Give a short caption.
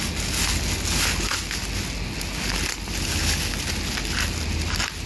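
Plastic packaging crinkling and crackling as hands work at a bundle wrapped in black bubble wrap and a thin plastic bag, with snips of kitchen scissors cutting through the wrap. Irregular sharp crackles over a steady low rumble.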